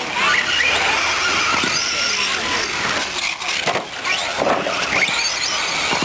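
Electric four-wheel-drive 1/10-scale short course RC trucks racing: several high-pitched motor whines rising and falling as they accelerate and slow.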